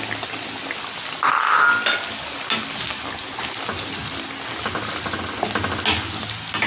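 Wooden spatula stirring vegetables in simmering coconut milk in a pan, with a faint steady sizzle underneath. A louder scrape comes about a second in, then a few light knocks of the spatula against the pan.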